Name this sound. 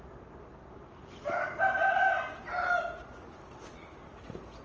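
rooster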